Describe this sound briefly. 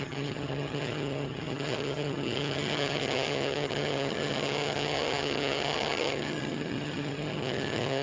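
Dirt modified race car's V8 engine, heard from inside the cockpit at racing speed.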